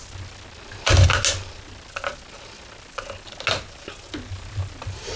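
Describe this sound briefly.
Screwdriver and small pry bar clicking and scraping against the plastic throttle handle housing of a Homelite weed eater while prying a trigger part loose. The taps come irregularly, with a few louder sharp knocks spread through.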